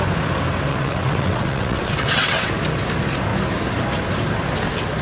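Backhoe loader's diesel engine idling steadily close by, with a brief scrape of rubble and a shovel about two seconds in.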